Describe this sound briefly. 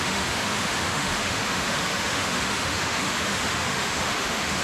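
Waterfall: a steady rush of falling water that holds an even level throughout.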